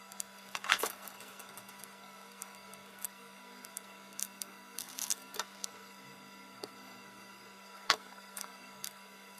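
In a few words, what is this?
hand tool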